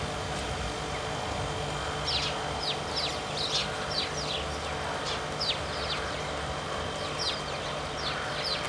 Poznan, Jana III Sobieskiego housing estate - refrigerating unit and birds
recorded at the back of a small butcher's shop. a small refrigerating unit churning buzzing and a tree bustling with sparrows to the left.
Poznan, Poland